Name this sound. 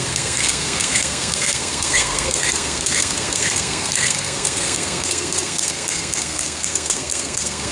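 vegetable peeler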